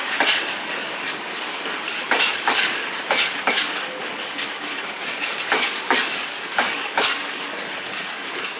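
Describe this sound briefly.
A long rake of freight hopper wagons rolls past with a steady rumble. The wheels clack over the rail joints in repeated clusters of clicks.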